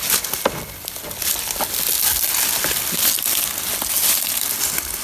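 Irregular rustling and crackling of dry pine needles and leaf litter, with one sharper snap near the end.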